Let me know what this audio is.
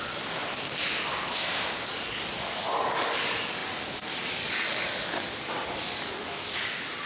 A recording I made inside a very wet welsh slate mine.